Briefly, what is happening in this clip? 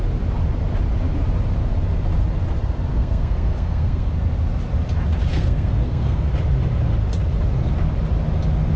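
Kenworth T680 semi truck heard from inside the cab at highway speed: a steady, even rumble of engine and road noise.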